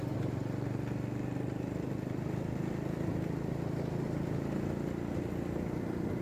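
Honda motorcycle engine running steadily at an even cruising speed while riding along the road.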